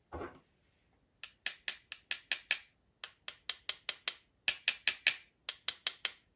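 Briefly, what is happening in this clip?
Hands handling a pair of DDR4 RAM modules in a clear plastic clamshell tray.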